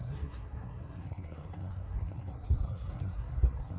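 An insect trilling high and thin in broken stretches from about a second in until near the end, over a low, uneven rumble.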